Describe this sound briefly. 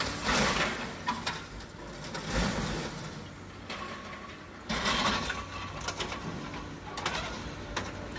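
Sennebogen material handler's diesel engine running steadily while its grapple crushes and tears an armored truck's steel body.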